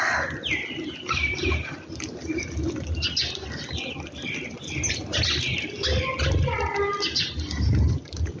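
House sparrows chirping repeatedly in short, high notes, with several low flutters of wings as birds land and take off close by.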